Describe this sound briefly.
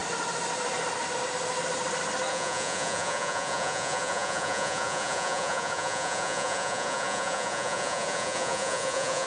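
Titan automatic slitter rewinder running, winding printed plastic film onto a roll: a steady mechanical hum with a thin high whine, even in level throughout.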